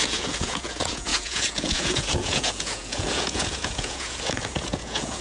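Cardboard box and foam packing being handled: irregular knocks, taps and scrapes as foam pieces are pushed in around a bubble-wrapped item.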